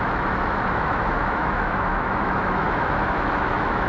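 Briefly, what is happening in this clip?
Steady road and tyre noise of a car driving through a road tunnel, heard from inside the cabin: an even rushing roar with a faint low engine hum beneath it.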